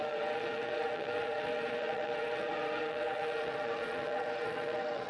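Steam locomotive whistle blowing one long, steady blast of about five seconds, starting just after the beginning and tailing off near the end, over a hiss of steam.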